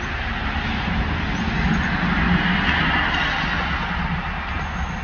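A vehicle passing by: its noise swells to a peak about two and a half seconds in and then fades. A few clicks come at the very start.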